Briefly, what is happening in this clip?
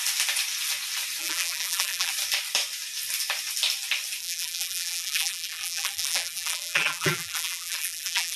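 Sliced onions sizzling in hot oil in a black iron wok, with a spatula scraping and knocking against the pan as they are stirred.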